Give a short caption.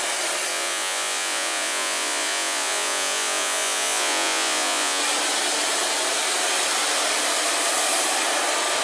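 Robot vacuum cleaner starting up: a few clicks and short tones.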